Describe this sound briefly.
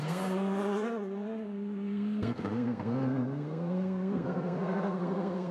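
Škoda Fabia rally cars at full effort on a gravel stage, engines revving up again and again as they change gear, over the hiss of loose gravel thrown by the tyres.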